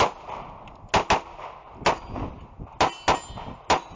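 Semi-automatic pistol fired rapidly at steel targets, about eight shots, mostly in quick pairs, with the ring of hits on the steel plates.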